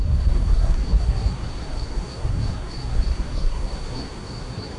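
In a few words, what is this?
wind noise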